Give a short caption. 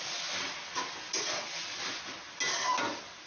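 Garlic cloves being peeled by hand over a plastic bag: dry skins crackling and the plastic rustling.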